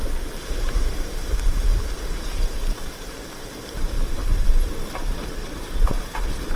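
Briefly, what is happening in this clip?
Flour-dredged pieces of nutria meat and onions sizzling in oil in a frying pan, with a low rumble of wind on the microphone. A few faint ticks.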